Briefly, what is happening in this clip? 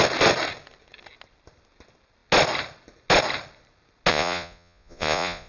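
Semi-automatic pistol firing about ten shots at close range.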